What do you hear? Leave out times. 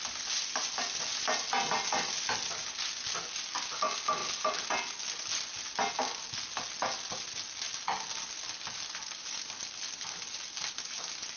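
Fried rice sizzling in a nonstick frying pan while it is stirred and scraped with a plastic spatula: a steady high sizzle broken by repeated scrapes and taps of the spatula against the pan.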